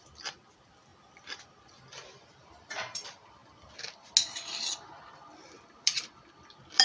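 Metal spoon scraping and clinking against a steel ring mould and plate as a soft salad mixture is spooned in and spread: scattered short scrapes and taps, the sharpest clink near the end.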